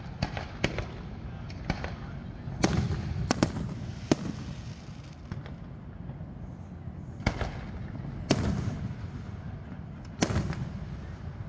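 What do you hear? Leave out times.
Aerial fireworks display going off.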